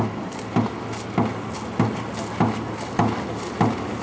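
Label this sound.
drum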